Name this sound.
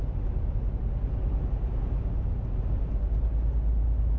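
truck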